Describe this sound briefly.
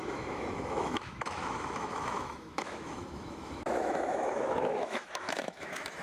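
Skateboard wheels rolling over concrete in repeated runs, with sharp clacks of the board popping and landing on tricks.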